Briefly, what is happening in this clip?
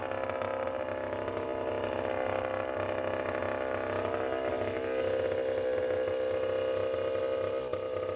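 A vintage dirt bike's engine heard close up from the rider's position, running at low revs as the bike rolls slowly.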